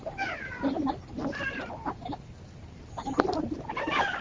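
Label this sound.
animal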